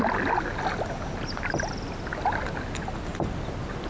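Kayak paddling: a paddle blade swishing quietly through calm water, with a short splash at the start and two sharp knocks.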